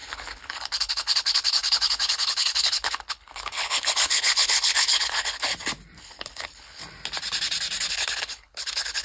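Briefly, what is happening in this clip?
Nail-file emery board rubbed rapidly back and forth along the folded edges of paper, scuffing and roughing them up to make the paper look old. The filing comes in runs of quick strokes with short pauses between.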